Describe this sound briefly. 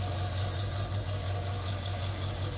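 JCB tracked excavator's diesel engine running steadily, a low even hum.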